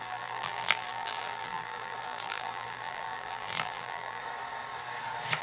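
Chef's knife slicing a red onion on a plastic cutting board: the blade knocks on the board about half a dozen times at an uneven pace, over a faint steady hum.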